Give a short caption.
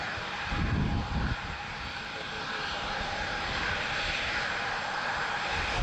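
Jet airliner engines running with a steady whine.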